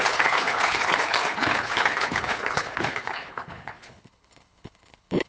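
Audience applauding, a dense patter of many hands that thins out and stops about three and a half seconds in, leaving near silence.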